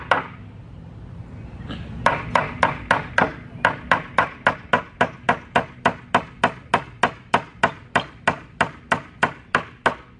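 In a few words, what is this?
hammer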